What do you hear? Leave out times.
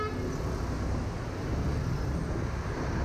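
Dense city motor traffic heard from a moving scooter: a steady low rumble of engines and road noise, with three short car-horn toots.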